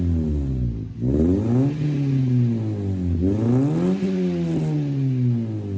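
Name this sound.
car exhaust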